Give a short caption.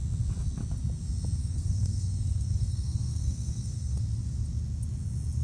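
Insects buzzing in a steady high-pitched chorus, with a low rumble underneath.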